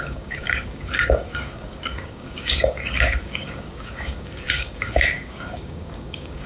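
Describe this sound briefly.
Silicone spatula stirring raw eggs into thick melted chocolate in a glass bowl.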